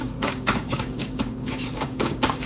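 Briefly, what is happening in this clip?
A tarot deck being shuffled by hand: a dense, irregular run of quick card clicks and snaps.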